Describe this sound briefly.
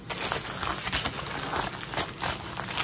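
Packaging of a pack of colored pencils crinkling and rustling as it is handled, in many short crackles.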